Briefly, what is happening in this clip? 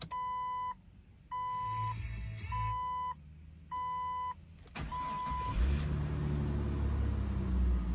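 Jeep Cherokee XJ on a cold start. A dashboard warning chime beeps repeatedly.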